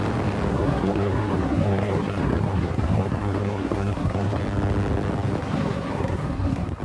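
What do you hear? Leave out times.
VEVOR 10-litre, 40 kHz ultrasonic cleaner running with its tank full of water, making a steady, very loud buzzing drone.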